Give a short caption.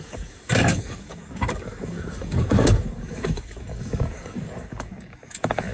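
Wiring harness connectors and plastic dash parts being handled: irregular clicks and knocks.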